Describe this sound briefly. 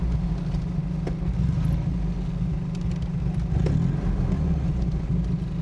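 A Honda Z600's small two-cylinder engine running as the car drives.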